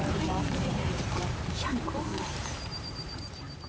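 Indistinct voices of people talking in the background outdoors, with a few light clicks, the whole sound fading out steadily toward the end.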